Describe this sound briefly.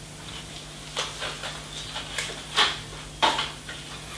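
Scattered clicks and light knocks, about six in all, from a monopod being handled and fitted on a tripod head, over a steady low hum.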